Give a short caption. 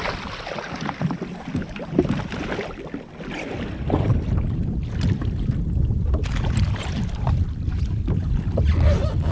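Wind buffeting the microphone and sea water slapping against a jetski's hull.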